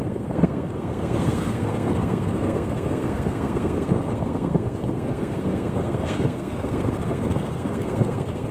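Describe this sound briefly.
Motorcycle being ridden, its engine running steadily under a dense rush of wind on the microphone.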